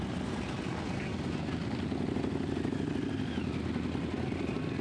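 A group of large touring motorcycles and trikes riding past one after another at low speed, their engines making a continuous low rumble that swells a little about halfway through as the nearer bikes go by.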